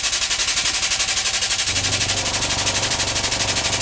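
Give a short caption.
Hydraulic press pump running as the ram descends, a rapid, very even pulsing with a steady low hum underneath.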